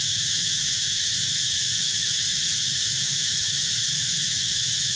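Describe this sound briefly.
Loud, steady insect chorus: an even high-pitched buzz that holds without a break, with a low rumble underneath.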